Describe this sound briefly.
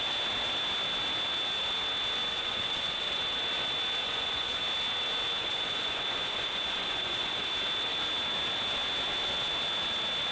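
Motor and propeller of an FPV model aircraft, heard in flight through its onboard camera's microphone: a loud, steady whine over rushing wind noise, with a high steady tone and fainter pitches that waver slowly as the aircraft flies.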